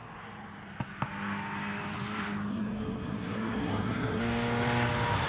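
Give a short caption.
A Porsche 991 rally car's flat-six engine at high revs.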